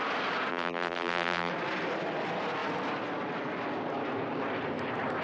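Aermacchi MB-339 jet trainers' turbojet engines, several jets heard overhead as a loud, steady rushing noise.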